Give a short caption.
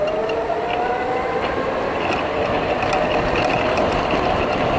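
Electric go-kart's motor whining under way.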